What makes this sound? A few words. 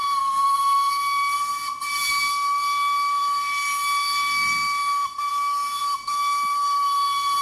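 steam whistle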